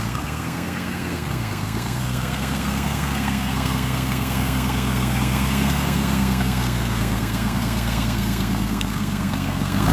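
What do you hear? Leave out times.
Nissan Patrol 4x4 engine working through deep mud, with the revs rising and falling over and over as the throttle is blipped.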